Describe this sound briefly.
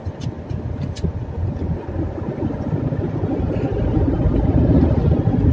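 Car cabin noise while driving.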